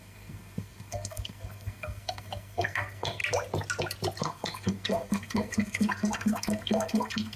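Cooking oil poured in a thin stream from a bottle into a nonstick wok, making a quick run of small plops and splashes. It grows denser and louder from about two and a half seconds in.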